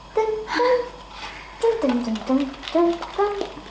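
An indistinct voice in a small kitchen, with a few faint light clicks.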